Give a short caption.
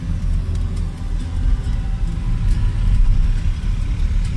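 Honda car driving, heard from inside the cabin: steady low engine and road noise.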